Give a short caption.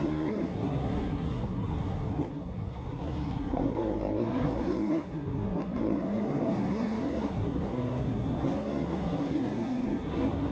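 Dirt bike engine revving up and falling back again and again as the throttle is opened and closed.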